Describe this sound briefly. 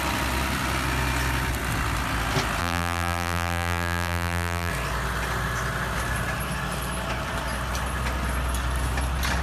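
A New Holland tractor's diesel engine running steadily as the tractor drives close by towing gravity wagons.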